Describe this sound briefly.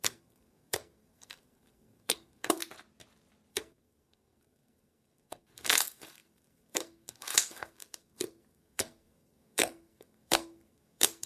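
Hands squishing, poking and stretching a freshly activated fluffy slime, giving irregular sticky pops and crackles.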